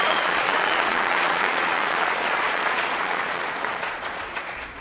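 Theatre audience applauding, a dense clapping that dies away near the end.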